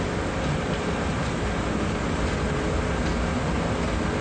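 Steady low rumble of street traffic and a large vehicle's engine running close by, with a faint steady hum through it.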